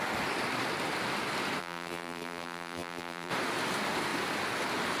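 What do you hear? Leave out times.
Fast-flowing muddy stream rushing steadily over rocks, a constant even wash of water noise.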